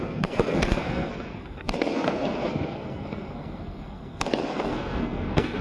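Diwali fireworks and firecrackers going off: many sharp bangs and cracks, near and far, over a continuous hiss. The noise steps up louder about halfway through.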